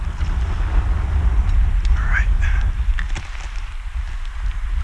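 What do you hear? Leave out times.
Wind buffeting the microphone in a steady deep rumble, over choppy lake water splashing around a kayak.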